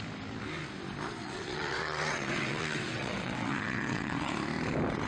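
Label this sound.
dirt bike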